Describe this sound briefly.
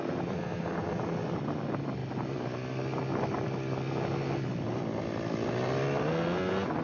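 Dirt bike engine running while being ridden, its pitch climbing and dropping again and again as the rider accelerates and shifts gears.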